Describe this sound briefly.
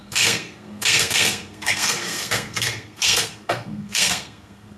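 Olivetti Studio 46 manual typewriter being typed on.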